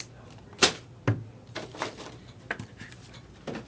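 Hard clear plastic card cases clicking and clacking as they are handled and set down: a string of short, sharp taps at uneven intervals, the loudest a little under a second in.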